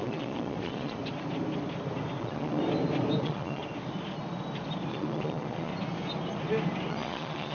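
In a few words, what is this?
voice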